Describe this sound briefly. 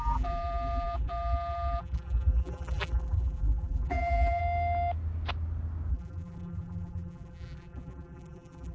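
Touch-tone (DTMF-style) beeps: three short two-note tones in quick succession.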